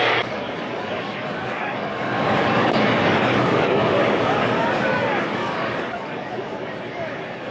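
Ballpark crowd murmur with a single sharp pop of a pitch landing in the catcher's mitt about two and a half seconds in. A louder stretch of crowd and commentary noise at the start is cut off abruptly under half a second in.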